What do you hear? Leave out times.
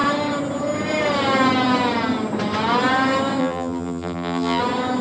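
Tower crane drive motor whining.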